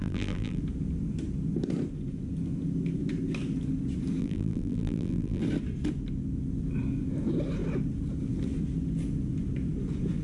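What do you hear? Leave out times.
A steady low mechanical rumble with a constant hum runs throughout.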